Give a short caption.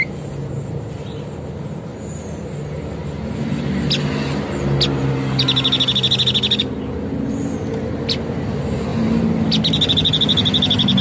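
Caged white-breasted babbler (Tepus dada putih) singing.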